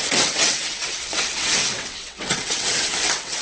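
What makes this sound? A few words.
plastic bag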